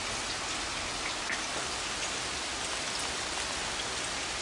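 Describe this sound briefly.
Sleet, wet snow mixed with rain, falling steadily on leaves and pavement: a constant hiss with a few sharp ticks.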